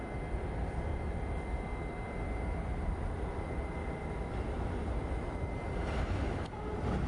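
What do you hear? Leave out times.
New York City subway D train pulling into an underground station, its rumble building after a steady early whine and staying loud as the cars run past with wheels clattering over the rails.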